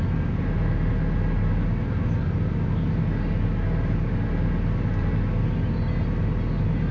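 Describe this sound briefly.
Valtra 154e tractor's diesel engine running steadily, driving the hydraulics of the Kesla forestry crane as it swings its grapple.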